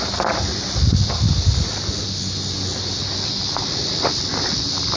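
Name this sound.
footsteps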